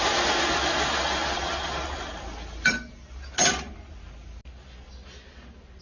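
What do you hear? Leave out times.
Bench-grinder-driven sanding belt running with a steady rushing noise.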